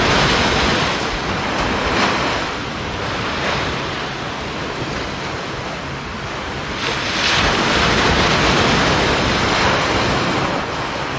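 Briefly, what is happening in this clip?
Gentle surf on a sandy beach.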